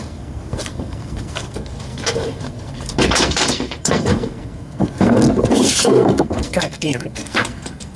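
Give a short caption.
Footsteps and scrambling over broken plastic stadium seats and concrete steps: irregular knocks, scuffs and clatters, with heavy breathing from the climb.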